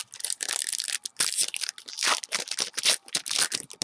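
Rapid, irregular crinkling and rustling of foil trading-card pack wrappers and cards being handled.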